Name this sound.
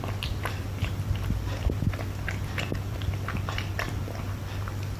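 cat eating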